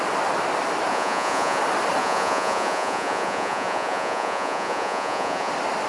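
Surf breaking and washing up on a sandy beach, a steady rushing wash of small waves close by.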